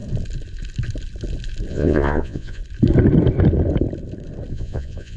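Seawater sloshing and gurgling around a free diver's camera, swelling in surges a couple of times among small popping sounds.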